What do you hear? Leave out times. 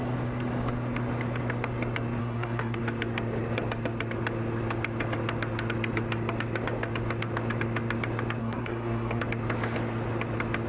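Honda CBR600 F4i's inline-four engine heard from the rider's seat: a steady drone at constant speed.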